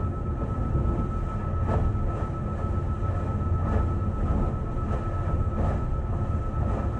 matiatia warf, Auckland
ferry engine and waves crashing on boat.
New Zealand, 1 October 2010, 00:26